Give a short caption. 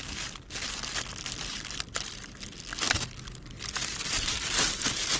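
A clear plastic bag and foam wrapping crinkling and rustling as a riflescope is pulled out of its packaging by hand, in an irregular run of crackles with no pause.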